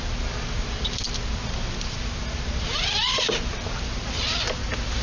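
A nylon tie-down strap being handled over a beehive, with a click early on and a cluster of buckle rattles and soft knocks near the end. About halfway through comes one short, cat-like mewing call that rises in pitch.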